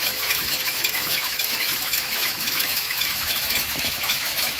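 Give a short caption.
Mauthe mantel clock movement ticking faintly and steadily as its pendulum swings.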